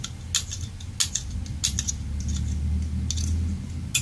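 A metal tool scraping and ticking against the copper tip contacts inside an opened SH72 soldering iron handle, cleaning off suspected corrosion: a handful of short, sharp clicks at irregular spacing.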